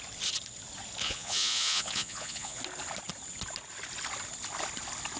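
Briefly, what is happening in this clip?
A steady high-pitched drone of field insects.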